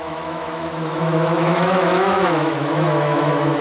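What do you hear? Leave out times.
Quadcopter drone's motors and propellers buzzing in a steady multi-tone hum that wavers as the rotors change speed.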